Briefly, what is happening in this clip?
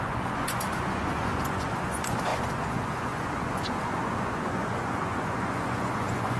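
Steady outdoor background noise from traffic and machinery, an even hiss-like hum with no change in level, broken by a few faint clicks.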